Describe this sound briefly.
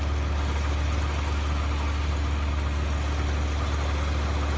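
Yanmar CA180 combine harvester's engine running at a steady speed, a constant low hum that does not change.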